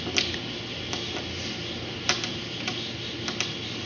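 Scattered small, sharp ticks of a fine-pointed knife tip picking the centres out of rivet decals on a model aircraft's wing skin, the sharpest about half a second in and just after two seconds, over a low steady hum.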